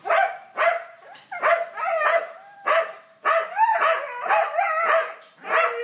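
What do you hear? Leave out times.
Caged dogs, huskies among them, barking and yipping in short excited calls.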